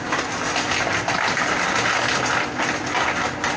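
Soft, irregular rustling and light clicks of hands handling shrimp as they are laid out on the lid of a cooking pot, over a faint low hum.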